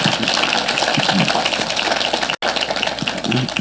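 Small church congregation applauding: a steady patter of many hands clapping that dies away about three and a half seconds in.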